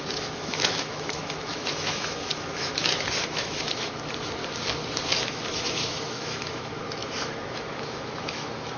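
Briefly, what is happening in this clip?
Three-week-old Newfoundland puppies eating scrambled eggs from a stainless steel pan: a busy, irregular run of wet smacking and small clicks of mouths and paws against the metal.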